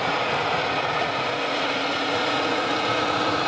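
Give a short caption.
Model diesel locomotive's DCC sound decoder playing a steady diesel engine sound through its small onboard speaker as the train runs.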